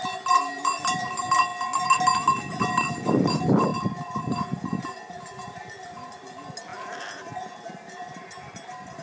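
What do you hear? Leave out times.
Bells worn by a passing flock of sheep ringing and clanking without a break, with several brief louder low sounds.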